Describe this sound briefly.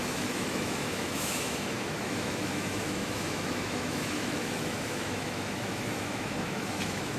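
Steady industrial din of machinery in a wire acid-cleaning plant, with a constant low hum and a few brief hissing swells.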